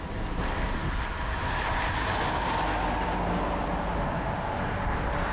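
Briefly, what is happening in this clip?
Traffic on the highway bridge alongside.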